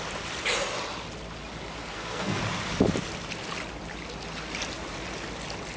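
Sea water washing around a boat with wind on the microphone, broken by several short splashes, the loudest near the end.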